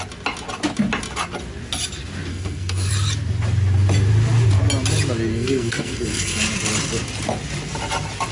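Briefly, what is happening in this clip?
Wide steel chopping blade cutting flaky meat pastry on a marble board: many irregular sharp knocks of blade on stone, over a low steady hum.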